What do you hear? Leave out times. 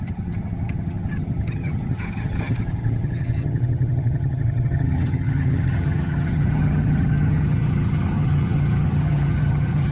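ATV engine running steadily under way.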